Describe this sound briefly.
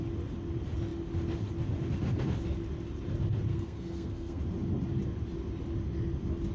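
Cabin noise inside an Auckland AM-class electric commuter train under way.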